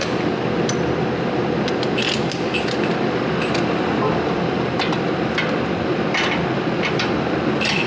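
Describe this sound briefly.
Ratchet wrench on a socket extension working loose the front suspension bolts: scattered metal clicks and short runs of ratcheting, some with a light metallic ring, over a steady background hum.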